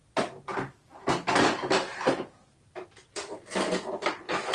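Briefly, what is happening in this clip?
Irregular knocks, clatter and rustling of things being handled, picked up and set down on a wooden workbench, in short uneven bursts with brief gaps.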